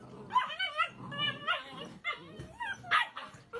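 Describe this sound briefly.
Seven-week-old Great Dane puppies yipping and whining as they wrestle in play. The calls are short, high and come in quick succession.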